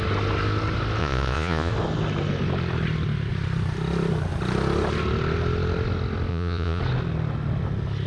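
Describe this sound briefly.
Dirt bike engine heard close up from an onboard camera while riding a trail, its pitch rising and falling over and over with the throttle and gear changes.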